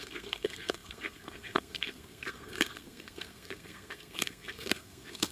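Miniature horse chewing a raw carrot: a run of irregular, crisp crunches close up.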